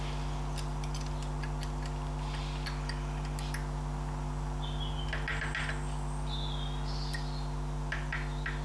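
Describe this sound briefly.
Scattered light clicks and metal taps as a distributor is twisted and pressed by hand into its housing on a Ferguson TED20 engine, the part catching on the drive gear and not seating. A steady electrical hum runs underneath, with a few faint bird chirps.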